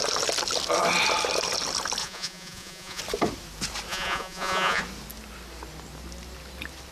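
Liquid pouring in a stream into a plastic bottle, stopping about one and a half seconds in. A few sharp clicks follow, with a faint low hum near the end.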